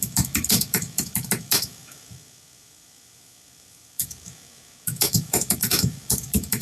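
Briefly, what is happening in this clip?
Typing on a computer keyboard: a few single clicks.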